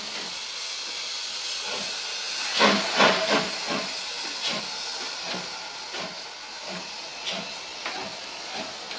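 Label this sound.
steam locomotive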